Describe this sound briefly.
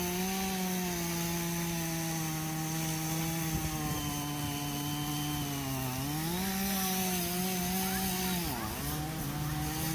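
Gas chainsaw cutting into the trunk of a large dead tree, running continuously.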